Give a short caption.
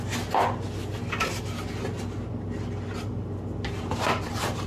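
Kitchenware and an egg carton being handled on a glass cutting board over a stone counter. There are a handful of sharp knocks and clinks.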